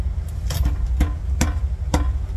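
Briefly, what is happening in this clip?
Sharp metallic clicks and clinks from the LED streetlight fixture's housing being handled on its pole arm.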